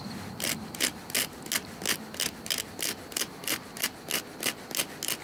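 Cinnamon stick being grated on the steel wood-saw blade of a Victorinox Huntsman pocket knife: short, even rasping strokes, about three a second, starting about half a second in.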